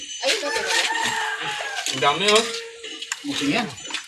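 A rooster crowing once, one long drawn-out call starting about half a second in, with people's voices around it.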